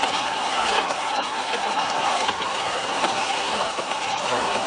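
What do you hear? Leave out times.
Steady noise of a car driving on a wet highway in rain, heard from inside the car: tyres hissing on the wet road and rain on the windscreen, with faint scattered ticks.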